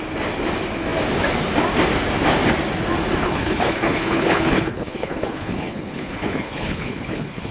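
Moscow metro train running along an open-air platform: wheel and rail rumble with a steady hum. The noise drops sharply about four and a half seconds in.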